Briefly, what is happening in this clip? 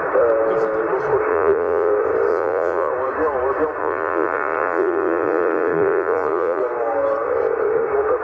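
Another CB station's voice received in upper sideband through a Yaesu FT-450 transceiver's speaker on channel 27: continuous, thin, band-limited radio speech.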